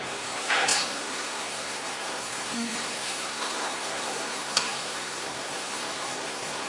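A steady sizzling hiss, like food frying, with two light clinks of a metal utensil, one about half a second in and one about four and a half seconds in.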